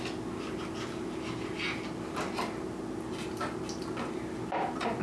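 A spoon scraping out a small cup of food, with light scrapes and clicks, then a sharp clack near the end followed by a few smaller knocks. A steady low hum runs underneath.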